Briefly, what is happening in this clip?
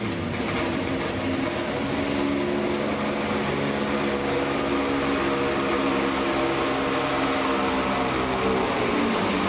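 Diesel engine of a Volvo pulling truck running flat out under load as it drags a weight sled, with a loud, rising roar.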